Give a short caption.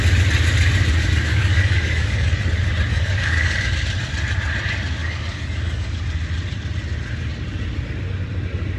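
Amtrak diesel passenger train departing.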